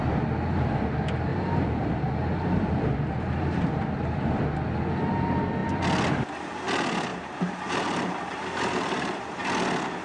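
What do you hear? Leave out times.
Truck-mounted Mus-Max wood chipper chipping logs.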